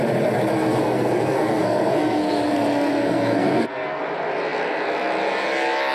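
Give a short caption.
A pack of NASCAR Pinty's Series V8 stock cars at full throttle on the opening lap, engines running hard together.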